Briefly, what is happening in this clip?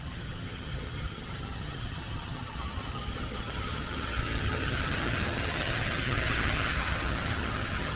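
Rainy city street sound.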